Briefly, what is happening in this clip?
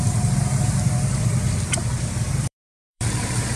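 Steady low engine rumble of a vehicle idling nearby.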